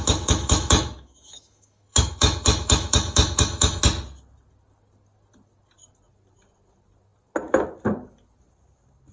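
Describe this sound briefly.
Hammer tapping quickly on a driver set in a stuck screw on a Stihl 090 G chainsaw engine, to seat the bit and free the screw.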